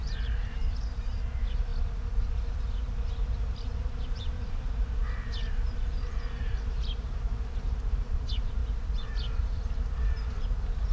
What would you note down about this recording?
09:31 Berlin, Tempelhofer Feld - field ambience at morning